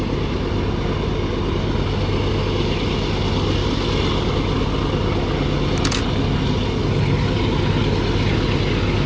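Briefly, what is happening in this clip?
A lash-up of five GE diesel-electric freight locomotives working hard under load up a steep grade, a steady deep engine drone that grows slowly louder as the train approaches.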